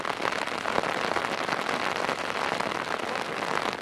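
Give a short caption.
Steady heavy rain, a dense even patter of drops that does not let up.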